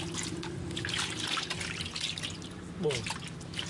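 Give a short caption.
Water splashing and sloshing in an aluminium basin as hands scrub dead rats clean, coming in several louder surges.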